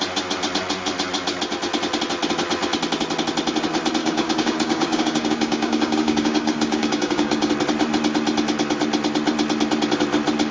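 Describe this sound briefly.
1995 Honda CR250R single-cylinder two-stroke dirt bike cold-started by kick: several strokes of the kick lever turn it over without it firing.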